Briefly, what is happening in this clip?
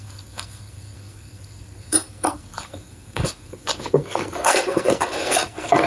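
Cardboard box being opened and handled.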